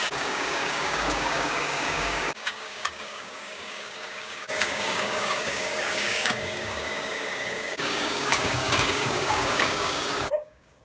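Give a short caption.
Vacuum cleaner running steadily as a floor is vacuumed.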